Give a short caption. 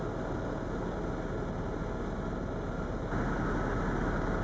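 Steady drone of an Eurocopter EC130 Eco-Star helicopter's turbine and rotors heard inside the cabin in cruise, with small jumps in level a few times.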